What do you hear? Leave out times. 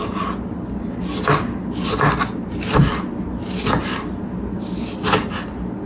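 Kitchen knife slicing a tomato into wedges on a plastic cutting board: a series of separate, irregularly spaced knocks as the blade cuts through and meets the board, about eight in all.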